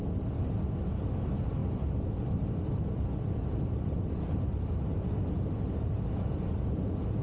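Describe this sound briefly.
Jabiru 3300 flat-six engine of a Zenith CH 601 XL-B running at reduced power, with steady wind and airframe noise heard inside the cockpit, through the final approach and landing roll.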